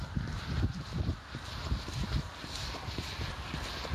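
Wind rumbling on a handheld camera's microphone, with irregular low thuds of footsteps on stone paving as the person carrying it walks along.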